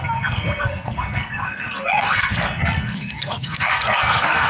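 Dogs barking, with a few short sounds bunched in the second half.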